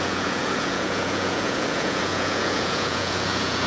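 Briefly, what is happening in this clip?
Light single-engine propeller plane running at full power on its takeoff run: a steady, loud drone with a strong low hum under a rush of air noise.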